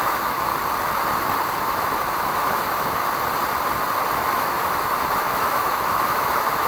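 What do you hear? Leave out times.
Steady rush of wind and road noise from a motorcycle cruising at about 95 km/h, with wind on the microphone; no distinct engine note stands out.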